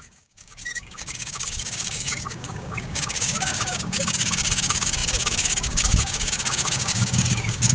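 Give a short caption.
Sandpaper rubbing back and forth along a thin fishing-rod tip, sanding it thinner so the tip bends.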